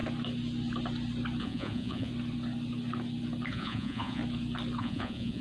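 Soft chewing and small wet mouth clicks of someone eating a fried risole, scattered irregularly over a steady low hum.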